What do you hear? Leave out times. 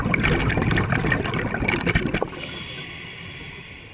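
A scuba diver breathing through a regulator underwater: a hissing inhale.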